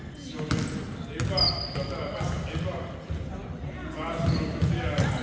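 A basketball bouncing on a hardwood gym floor, several irregular thuds, with voices of players and spectators echoing in the gym.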